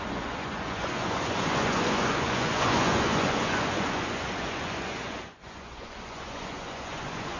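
Ocean surf washing onto a beach: a steady rushing that swells and eases, dips sharply just before five and a half seconds in, then goes on more softly.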